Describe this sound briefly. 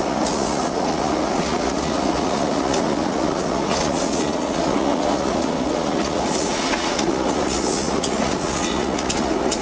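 Regional passenger train running steadily along jointed track: a constant rumble of wheels on rail, with rail-joint clicks and occasional brief wheel squeal on curves.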